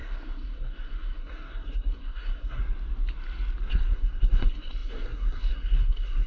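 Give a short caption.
Wind buffeting the microphone over open sea water, a steady low rumble.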